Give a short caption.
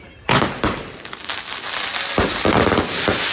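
Consumer fireworks going off.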